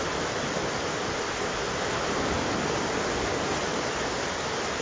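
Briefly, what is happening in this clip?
Thunderstorm ambience: a steady, dense rain-like hiss.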